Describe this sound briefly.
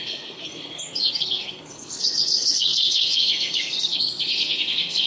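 Small songbirds singing and chirping.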